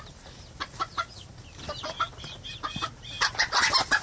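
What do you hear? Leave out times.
A flock of chickens in a coop clucking, with many short clucks in quick runs and several louder single calls.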